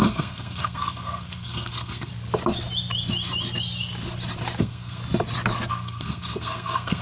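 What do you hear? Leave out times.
A large knife slicing raw beef on a thick wooden chopping block, the blade knocking sharply on the wood at irregular intervals as pieces are cut off. A steady low hum runs underneath.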